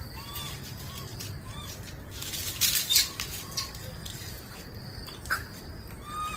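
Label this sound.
bird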